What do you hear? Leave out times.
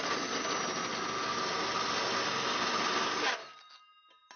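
Cordless drill driving a large-diameter hole saw through the VW T6's sheet-steel body panel.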